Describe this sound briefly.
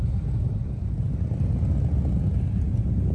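Wind buffeting the microphone: a loud, steady low rumble with an irregular flutter.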